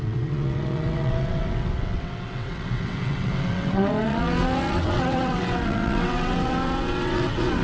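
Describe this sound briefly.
Four-cylinder cars at full throttle in a street drag race, engines revving up hard.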